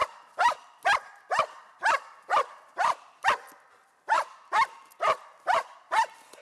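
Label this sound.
dog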